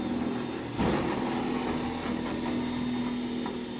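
Cordless drill running steadily with a steady whine, boring a hole through a fiberglass hood to mount hood pins. A sudden louder bite about a second in.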